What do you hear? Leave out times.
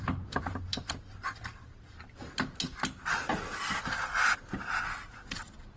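Irregular clicks, scrapes and rubbing as gloved hands work a rubber intake hose and its metal clamp onto the intake pipe of a diesel engine, with a few louder flurries of scraping.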